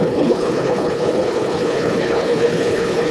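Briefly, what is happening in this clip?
Hand-held hair dryer running steadily with a constant hum, blowing warm air on a wet cat.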